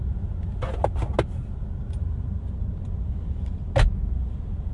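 Centre console armrest lid of a 2023 Kia Niro handled, with a few light clicks about a second in, then shut with one loud knock at about four seconds, over a steady low hum.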